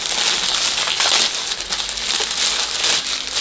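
Plastic mailing bag crinkling and rustling as it is handled and opened, with sharp crackles throughout. The loudest crackle comes about a second in.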